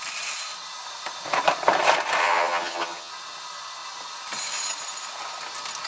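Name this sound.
coffee grinder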